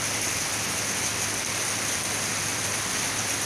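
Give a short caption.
Heavy rain falling steadily, an even unbroken hiss.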